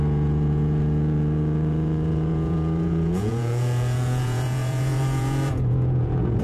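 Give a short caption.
Hyundai Tiburon V6 with a custom exhaust accelerating hard, heard from inside the cabin.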